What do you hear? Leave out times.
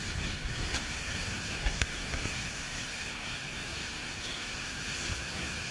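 Steady rush of wind on the microphone and water streaming off the hull of a motor yacht running at speed on open sea, over a low rumble.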